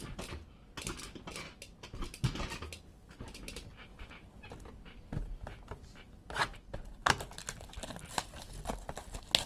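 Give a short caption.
Trading cards being handled: cards slid and tapped against each other, and foil card-pack wrappers tearing and crinkling, in irregular rustles with a few sharp snaps.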